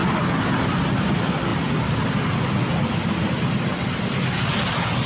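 Steady road-traffic noise from cars and motorcycles moving along a busy city street, a hiss that swells briefly near the end.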